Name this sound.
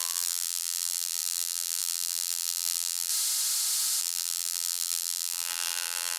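belt grinder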